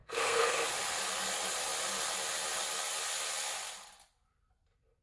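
Cordless electric ratchet running steadily for about four seconds, spinning a spark plug out of the cylinder head through an extension and spark plug socket. It winds down and stops a little after four seconds in.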